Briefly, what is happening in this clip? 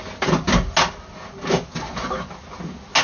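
About ten light, sharp clicks and knocks at irregular intervals, with quiet in between.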